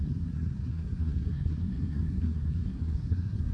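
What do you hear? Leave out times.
A steady low rumble that holds at an even level throughout, with nothing else standing out.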